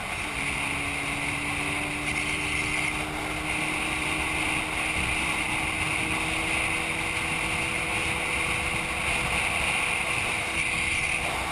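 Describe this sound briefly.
Sport motorcycle's engine running at a steady highway cruise.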